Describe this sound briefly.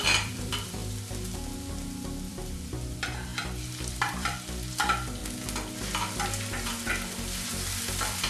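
Garlic, ginger and green chillies sizzling in oil in a stainless steel pan, with a steel spoon scraping and clinking against the pan base in irregular strokes as they are stirred.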